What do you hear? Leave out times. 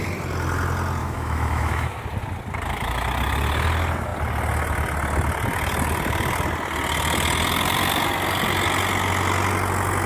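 UTB Universal tractor's diesel engine running steadily.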